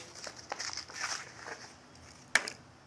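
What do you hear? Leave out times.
Camera handling noise: a series of sharp knocks and clatters.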